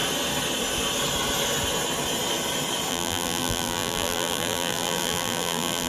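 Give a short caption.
Handheld torch hissing steadily as it is passed over a wet acrylic pour, heating the paint to bring silicone cells up to the surface.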